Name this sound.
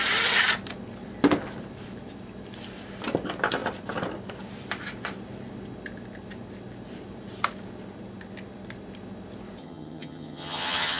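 cordless drill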